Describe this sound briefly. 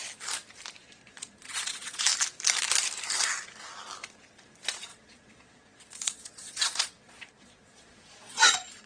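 A chef's knife cutting through an onion and its dry, papery skin onto an end-grain wooden cutting board, with the crackle of the skin being cracked and peeled away.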